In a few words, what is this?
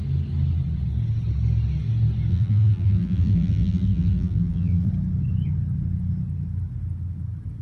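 rumble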